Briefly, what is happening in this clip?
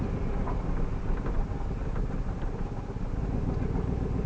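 A vehicle's engine runs steadily at low speed while driving along a rough dirt lane, a constant low rumble with a few light rattles.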